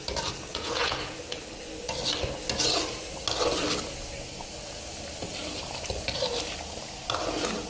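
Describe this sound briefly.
A spoon stirring thick paneer gravy in a metal kadai, scraping the pan in irregular strokes over a steady sizzle of the gravy cooking.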